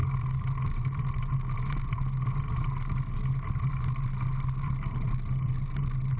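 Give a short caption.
Steady rushing rumble of a mountain bike riding fast down a gravel and dirt trail, heard from a camera mounted on the bike.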